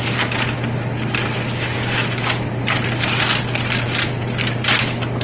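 Sheets of drying paper rustling and crinkling in irregular bursts as they are folded over a plant specimen and pressed flat by hand, over a steady low room hum.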